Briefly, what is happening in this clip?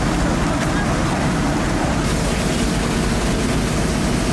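Steady loud rushing noise of wind on the microphone over outdoor street background, with no distinct events.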